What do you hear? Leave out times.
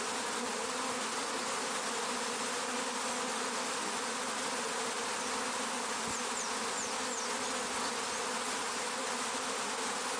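Dense, steady buzzing hum of a large honeybee swarm flying around and crowding onto a wooden Langstroth hive box as it moves in.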